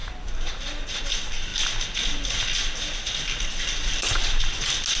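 Quick irregular taps of footsteps and gear as an airsoft player moves through a concrete stairwell. From about four seconds in come sharp cracks of airsoft gunfire, one and then several in quick succession near the end.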